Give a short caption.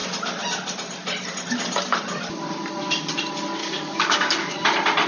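Tiling work: repeated clinks, taps and scrapes of hand tools against ceramic tile and mortar.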